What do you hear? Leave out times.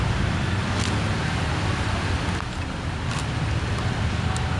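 Steady rumble of road traffic, with a few sharp clicks.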